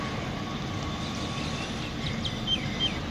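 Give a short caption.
Steady wind on the microphone.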